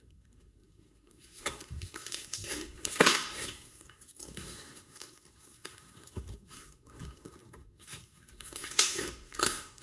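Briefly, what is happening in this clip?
Hands squeezing, pinching and pressing a large lump of glossy slime mixed with clay and glitter, giving bursts of small crackling clicks. The bursts come in clusters.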